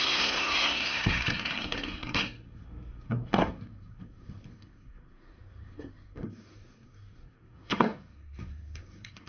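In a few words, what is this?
angle grinder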